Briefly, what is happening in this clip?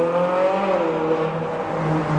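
Ferrari 458 Spider's V8 accelerating away.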